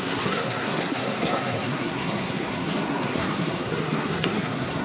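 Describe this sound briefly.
Steady outdoor rushing noise of wind and water, with no distinct events.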